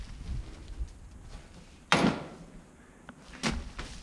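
Mountain bike ridden over a heap of manure and straw, picked up by a camera on the handlebar: a low rumble from the bike with two sharp knocks, one about two seconds in and one near the end, as it jolts over the heap.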